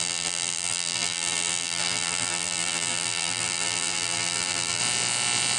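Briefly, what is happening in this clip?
Welding arc buzzing steadily over a constant hum while a crack in an aluminium motorcycle engine case is welded up.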